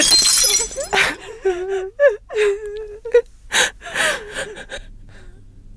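A loud smash of something breaking and shattering, with a shorter crash about a second later. Then a woman gasps and whimpers in short, wavering cries, broken by another sharp noise near the middle.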